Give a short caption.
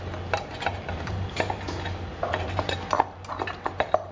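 Irregular metallic clinks, taps and scrapes as a copper pipe coil and its steel flange plate are handled and fitted into the element opening of a water heater tank, over a low steady hum.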